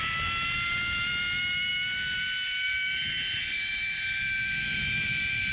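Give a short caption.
Zip-line trolley pulleys running along the steel cable: a whine that rises in pitch as the rider picks up speed, holds.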